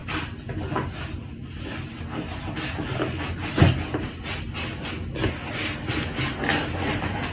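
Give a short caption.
Rubbing, rustling and light knocks of baseball gear being pushed and shuffled into a stuffed equipment bag.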